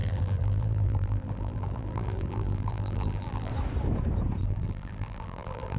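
Street traffic: moped engines running and a city bus driving past in the second half, with a run of sharp, evenly spaced clacks through the first few seconds.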